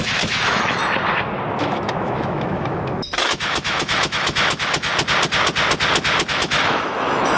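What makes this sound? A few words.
machine gun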